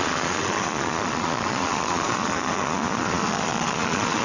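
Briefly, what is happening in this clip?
Road traffic.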